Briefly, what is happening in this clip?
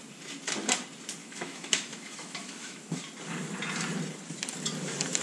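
Metal frame of a Summit Viper SD climbing tree stand being handled as its shoulder straps are looped under a platform brace: a string of sharp clicks, clinks and knocks with rustling in between.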